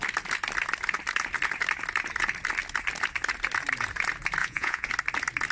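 A small crowd applauding: many hands clapping in a dense, steady patter.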